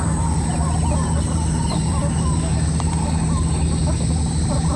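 Steady low hum with a thin, steady high whine and faint, scattered bird calls.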